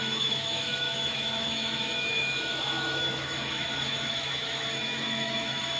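Tunnel drill jumbo (boomer) drilling at the rock face: a loud, steady mechanical din with a constant high whine.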